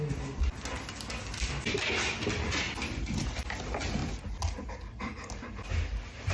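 Golden retrievers panting excitedly, with a short whine falling in pitch at the very start, among the rustle and knocks of leashes being handled.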